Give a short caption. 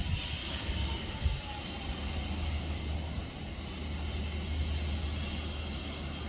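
Distant Arrow Dynamics steel roller coaster train rumbling along its track.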